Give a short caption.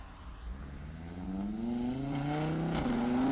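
A car's engine revving up hard as it pulls out and accelerates away.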